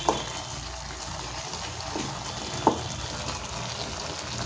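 Thick mixed-dal curry simmering in a pan as it comes to the boil, a steady bubbling with a few short pops, the loudest about three seconds in, while a spatula stirs through it.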